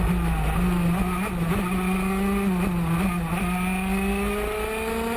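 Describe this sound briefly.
Onboard sound of a 125cc two-stroke superkart engine at racing speed, its note climbing as it revs out and dropping sharply at each gear change.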